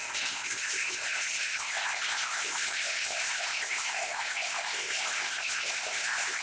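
Water running and trickling steadily, building up over the first two seconds and then holding.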